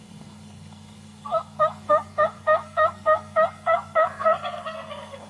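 Turkey yelping: a run of about eleven evenly spaced two-note yelps, roughly three a second, that starts nearly one and a half seconds in and ends in a fainter trailing run.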